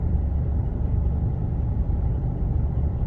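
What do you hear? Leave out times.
Steady low rumble and hum of a PDQ LaserWash 360 touchless car wash, heard muffled from inside the car's cabin while soap foam sits on the windshield between spray passes.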